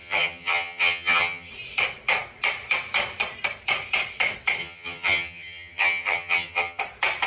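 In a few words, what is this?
faucet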